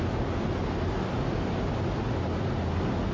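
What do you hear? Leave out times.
Large drum fan running: a steady rush of air with a low hum underneath.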